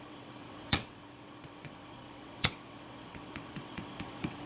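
Small rubber dots stamp tapped down onto card stock on a table: two sharp taps about a second apart at first, then a run of lighter, quicker taps, a few a second, near the end.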